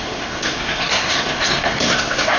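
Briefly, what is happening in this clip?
An adult corgi and a corgi puppy playing rough: panting and small whimpers, with scattered scuffles and clicks from their paws and bodies on the rug and floor, coming in irregular bursts.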